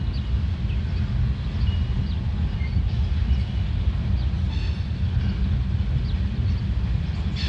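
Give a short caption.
Loaded coal hopper cars rolling slowly past, a steady low rumble of wheels on rail. Short high bird chirps sound over it.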